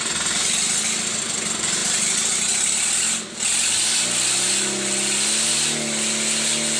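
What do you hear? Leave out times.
Mitsubishi 4DR5 four-cylinder diesel engine running on the workshop floor with a steady clatter.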